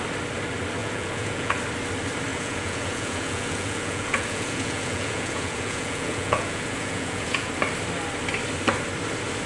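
Diced chicken breast and onions sizzling steadily in oil in a nonstick frying pan, stirred with a wooden spatula, with a few sharp clicks of the spatula against the pan, more of them in the second half.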